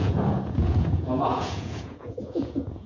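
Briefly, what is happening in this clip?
Indistinct, low voices talking, with a few sharp clicks and knocks.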